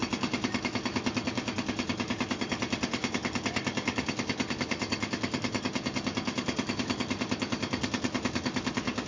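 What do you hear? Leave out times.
Hydraulic breaker hammer on a Shinrai excavator's arm pounding hard concrete, a rapid, steady hammering that keeps on without a break.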